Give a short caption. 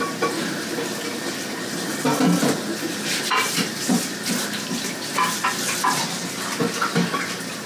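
A steady rush like running water, with scattered light clicks and knocks of small things on hard surfaces.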